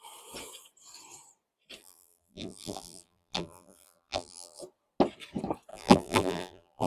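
Camp gear being handled and set down: a run of separate knocks, clicks and short scraping rubs, with a louder clatter near the end.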